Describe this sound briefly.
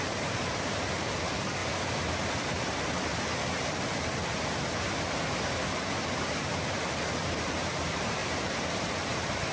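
Waterfall on a mountain creek: white water cascading over stepped rock ledges with a steady, unbroken rush.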